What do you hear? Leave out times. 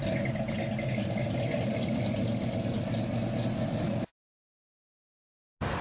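Classic Chevrolet C10 pickup's dual exhaust rumbling steadily at low speed.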